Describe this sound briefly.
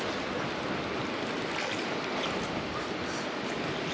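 Steady rush of river water mixed with wind on the microphone, with a few faint clicks.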